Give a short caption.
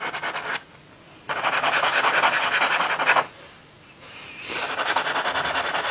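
A peach-coloured pencil shading on tan card.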